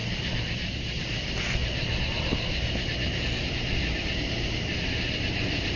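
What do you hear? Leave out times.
Night chorus of cicadas and other insects: a steady high buzz with a higher, evenly pulsed chirp running through it, over a low rumble.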